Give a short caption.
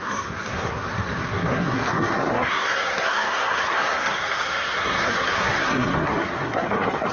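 Rushing noise of a zip-line ride: the trolley wheels rolling along the overhead rail, mixed with wind on the microphone.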